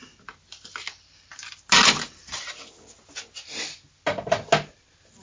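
Hard plastic clacks and knocks from a die-cutting sandwich of clear acrylic cutting plates, a thin metal die and cardstock being set down and taken apart. One sharp clack comes about two seconds in, and a few lighter knocks follow near four and a half seconds, with light rustling in between.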